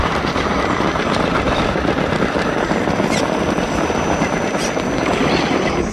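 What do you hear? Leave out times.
RC scale crawler truck crawling up a dirt and rock bank, its tires crunching and scrabbling over loose dirt and stones in a dense, crackly patter.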